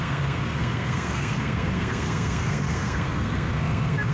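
Steady low rumble of wind on the microphone, with a few faint short bird chirps.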